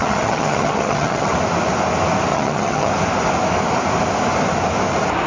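Steady roar of jet aircraft in flight, an even rushing noise of engines and wind, with a slight change in tone near the end.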